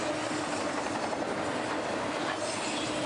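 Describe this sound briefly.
Cars of a long intermodal freight train rolling past, with the steady noise of steel wheels on the rails and a steady tone running under it.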